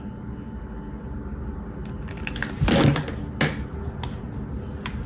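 A pair of fishing pliers being handled and taken out of a hard plastic blister pack. The first two seconds are quiet, then a quick cluster of clicks and knocks comes about three seconds in, followed by a few lighter clicks.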